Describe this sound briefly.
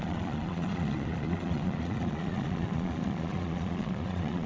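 Kubota DC-105X combine harvester's diesel engine and machinery running steadily at an even speed.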